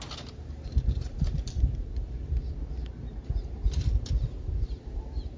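A steel tape measure being pulled out and held against a wall: uneven handling rumble and knocks, with a few light clicks from the tape.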